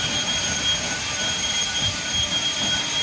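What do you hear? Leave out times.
Hart 40-volt brushless turbo fan leaf blower running at speed: a steady rush of air with a high whine.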